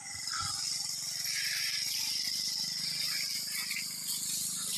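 Motorcycle loaded with a wooden rack of oil palm fruit, its engine running low and steady some way off, under a steady high drone of insects.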